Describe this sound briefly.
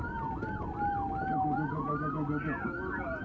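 Police sirens sounding together.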